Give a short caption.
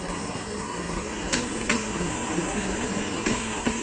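Indian multiple-unit passenger train passing close by: a steady rumble of the moving coaches with sharp wheel clacks over the rail joints scattered through.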